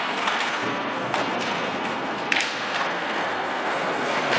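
Ice hockey play on the rink: skate blades scraping the ice and sticks and puck clacking, a handful of sharp strikes over a steady hiss, echoing in the arena.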